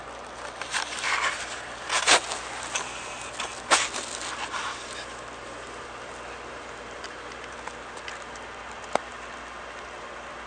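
Cannabis leaves and small shoots being pulled and torn off the stems, with rustling and crinkling of the foliage and a few sharp snaps, the loudest about two and three and a half seconds in. One more click near the end.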